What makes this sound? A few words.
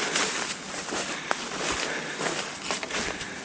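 footsteps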